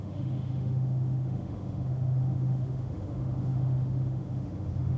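A steady low mechanical hum over a low rumble, dipping briefly a few times.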